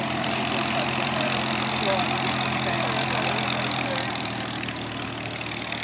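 Supermarine Spitfire's Rolls-Royce Merlin V12 engine idling steadily as the aircraft taxis, with one short knock near the end.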